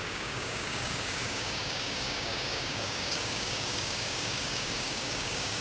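Steaks and meat kebabs sizzling on a gas grill over open flames, a steady hiss.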